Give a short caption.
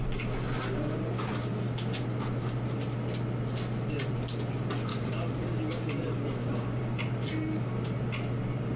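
A steady low electrical hum, with scattered faint clicks and faint indistinct talk in the background.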